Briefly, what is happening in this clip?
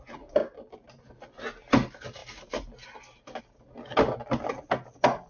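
Cardboard box and clear plastic packaging of an action figure being pried and pulled apart by hand: irregular crinkling, scraping and clicking.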